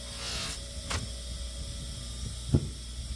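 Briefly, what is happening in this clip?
Electric bench polisher running with a steady motor hum.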